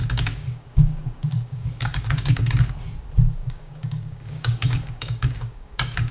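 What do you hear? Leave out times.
Typing on a computer keyboard: irregular runs of keystroke clicks with short pauses between them, over a low, uneven rumble.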